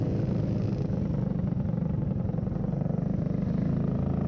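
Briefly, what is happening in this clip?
Go-kart engine running hard, a loud steady drone heard close up from on board the kart.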